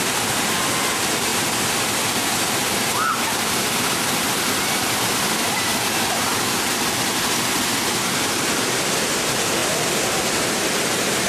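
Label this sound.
waterfall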